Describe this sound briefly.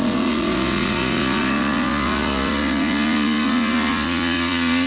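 Yamaha R3's 321 cc parallel-twin engine running on a chassis dyno.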